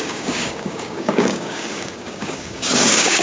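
Rummaging through garbage in a dumpster: things shifting and rustling with a few light knocks, then a louder hissing rustle in the last second.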